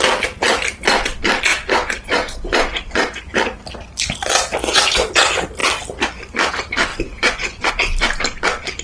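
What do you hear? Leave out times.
Close-miked eating sounds.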